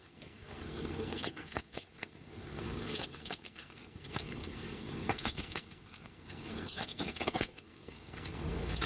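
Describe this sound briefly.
Hitachi pneumatic coil roofing nailer firing into asphalt hip cap shingles.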